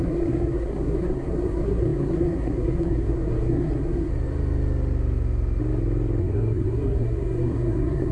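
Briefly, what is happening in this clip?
Suzuki Gladius 400's V-twin engine under way on track, its pitch climbing under acceleration and dropping back at gear changes and lift-offs several times.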